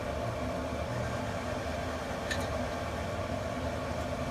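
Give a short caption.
Camp Chef pellet grill running under its controller: a steady mechanical hum from the combustion fan and the auger motor feeding pellets.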